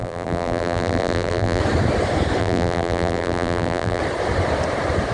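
Ocean surf washing up a sandy beach, a steady noise of breaking waves, with wind buffeting the microphone.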